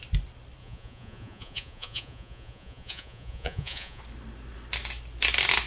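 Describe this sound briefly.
Plastic housing of a GM DRAC speed-sensor module being pried apart and its circuit board handled: irregular plastic clicks, snaps and scraping, with a few louder scraping stretches.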